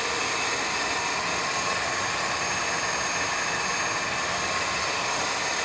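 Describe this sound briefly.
A 1943 Monarch 10EE lathe, with its generator-type drive, running with a steady machine hum and whine.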